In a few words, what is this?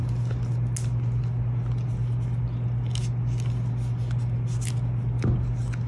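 plastic wrap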